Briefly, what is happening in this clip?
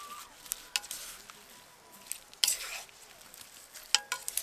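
Scattered light clicks and knocks of cooking utensils and dishes being handled while food is prepared for the griddle.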